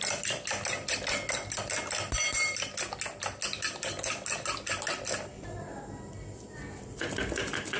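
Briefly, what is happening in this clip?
Metal fork whisking eggs in a ceramic bowl.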